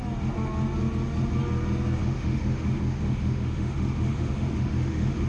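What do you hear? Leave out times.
Race car engine heard from inside the cabin, running steadily.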